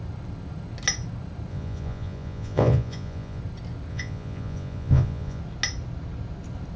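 The coffee grinder's electric motor and metal hand tools being handled on a workbench: a few light metallic clicks and two heavy knocks, about two and a half and five seconds in.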